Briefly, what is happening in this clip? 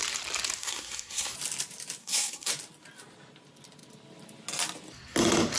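Plastic packaging crinkling and rustling as bicycle spokes are taken out of their bag and handled, in irregular bursts, with a sharp knock of a part set down late on.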